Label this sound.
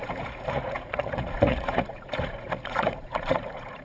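kayak hull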